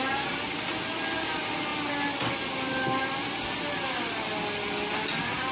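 Homemade teak sawmill's machinery running, a steady hiss with a whine that wavers up and down in pitch. Two sharp knocks, a few seconds apart, come from the wood being handled.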